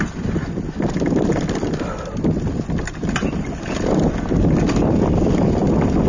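Wind buffeting the microphone as a mountain bike rolls along a dry dirt trail, with tyre noise on the dirt and scattered clicks and rattles from the bike over bumps. It gets louder about four seconds in.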